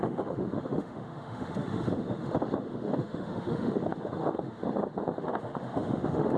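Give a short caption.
Wind buffeting a phone's microphone in irregular gusts.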